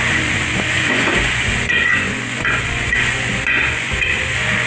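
Chopped vegetables and tomatoes sizzling in butter on a hot flat tawa griddle while a potato masher presses them down to soften the tomatoes. In the second half the masher's metal head knocks and scrapes against the griddle about six times.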